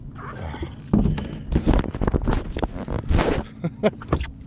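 A string of knocks, thumps and rustling from a kayak's hull and gear as a freshly caught largemouth bass is handled aboard, with a louder rustle about three and a half seconds in.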